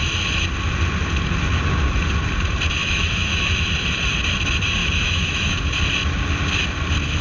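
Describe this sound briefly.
Suzuki Bandit 1250S motorcycle riding at speed: steady wind noise over the microphone over a low road and engine rumble.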